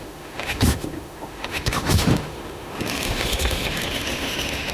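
A few knocks on the boat, the loudest about two seconds in, then a steady high whir of a fishing reel being cranked, which eases off shortly before the end.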